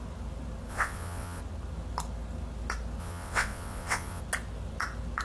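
A series of about nine short, sharp clicks made by a person trying to snap, unevenly spaced and coming faster towards the end.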